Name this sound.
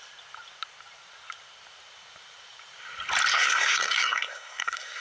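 water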